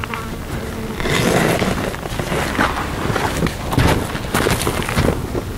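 A flying insect buzzing faintly, with scuffs and footsteps on gravelly dirt, loudest in the second half.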